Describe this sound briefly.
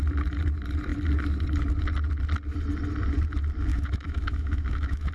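Wind buffeting a GoPro Hero 3 camera's microphone on a mountain bike descending a dirt trail: a steady low rumble, with many small clicks and knocks of the bike rattling over rough ground.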